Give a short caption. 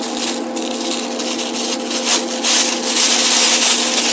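Thin clear plastic disposable glove crinkling and rustling in irregular bursts as it is stretched and pulled on by hand, over a faint steady hum.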